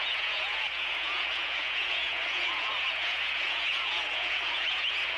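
A large mixed flock of shorebirds and other water birds calling together: a dense, continuous chatter of many overlapping high calls, with short rising-and-falling calls standing out every second or so.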